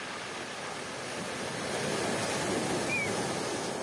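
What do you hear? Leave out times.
Sea waves breaking on a pebble beach and rocks.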